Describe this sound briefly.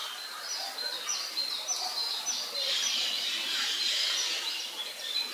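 Small birds chirping.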